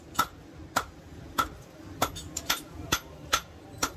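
Hand hammer striking a red-hot steel file blank on a steel anvil block in a steady rhythm, about two blows a second, each a sharp metallic ring.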